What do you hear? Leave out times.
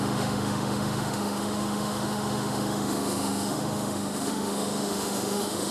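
Kohler Command Pro gasoline engine of a remote-control slope mower running steadily under load as its raised deck chews through chest-high brush, without bogging down.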